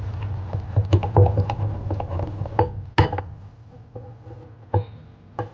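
Metal wire whisk beating a thick oat batter in a glass bowl, clicking and scraping against the glass, with a couple of sharp knocks on the bowl. The whisking stops after about three seconds, leaving only a few light taps.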